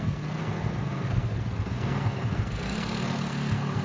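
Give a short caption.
Quad bike (ATV) engine running while riding on a dirt track, its pitch rising and falling as the throttle is opened and eased off.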